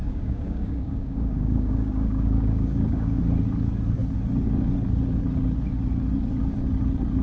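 Motorcycle engine running steadily while riding, a low even drone with wind and road noise over it, growing a little louder about one and a half seconds in.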